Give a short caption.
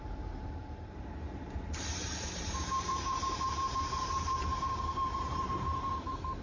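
Sydney Trains double-deck electric train at a platform.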